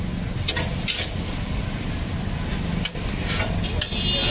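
Dosas sizzling on a hot flat griddle while a metal spatula scrapes and taps across them, spreading the topping. Short, sharp scrapes stand out about half a second in and again near the end.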